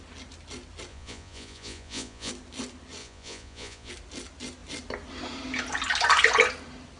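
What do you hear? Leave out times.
Parker 69CR open-comb safety razor with a Voskhod blade scraping through lathered stubble in many short, faint strokes.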